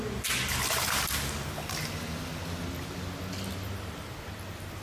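A hooked European perch splashing at the water's surface beside the boat as it is reeled in and lifted out, with short splashes about half a second and a second in. A steady low rumble runs underneath.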